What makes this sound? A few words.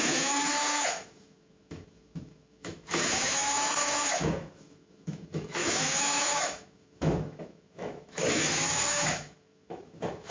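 drill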